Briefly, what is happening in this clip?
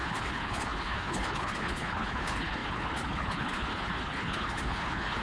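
Light rain falling, with irregular sharp ticks of drops striking close by, over a steady hum of distant city traffic.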